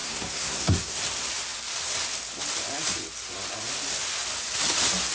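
Large foam packing sheets rubbing and rustling as they are pulled out of a cardboard shipping box, with a sharp thump about half a second in.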